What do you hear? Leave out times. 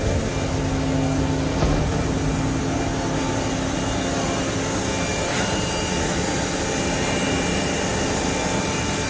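Mazak Nexus 4000-III CNC horizontal machining center running: a steady machine whir and hum with several held whining tones.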